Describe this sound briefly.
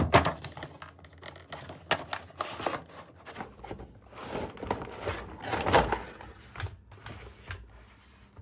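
Cardboard toy box and its packaging being handled and opened: irregular knocks, scrapes and rustles of cardboard and plastic as a toy RC car is unpacked.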